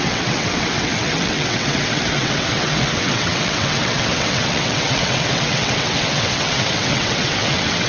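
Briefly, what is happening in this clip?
Creek water rushing down small cascades over rock ledges, a steady even rush.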